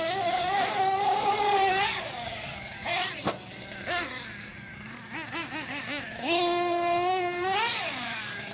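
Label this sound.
RC nitro engine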